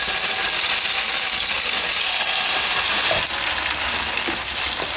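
Butter and olive oil frying hot in a stainless steel pot: a steady sizzle as a mixture of milk-soaked bread, egg and curd cheese is spooned in and spread. The sizzle eases slightly about halfway through.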